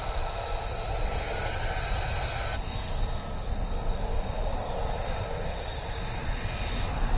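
An F-35B Lightning II's jet engine running at taxi power as the fighter rolls along the taxiway: a steady high whine over a low rumble. The whine's pitch shifts abruptly about two and a half seconds in.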